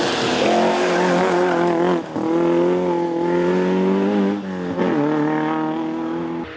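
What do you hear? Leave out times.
Rally cars driven hard one after another.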